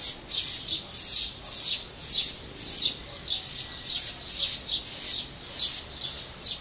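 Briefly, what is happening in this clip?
A wren (ratonera) singing.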